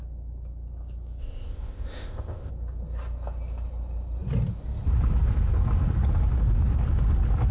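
A compact SUV drives slowly past over a broken tarmac road while a vehicle engine idles with a low, steady hum. About four and a half seconds in, after a short knock, the recording vehicle pulls away, and a loud low rumble of engine and road noise takes over.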